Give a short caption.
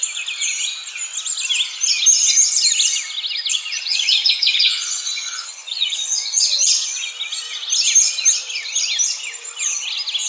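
A chorus of small songbirds, many short, high chirps and calls overlapping without a break.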